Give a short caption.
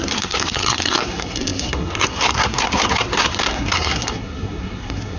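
Crisp fried pork rinds being bitten and chewed.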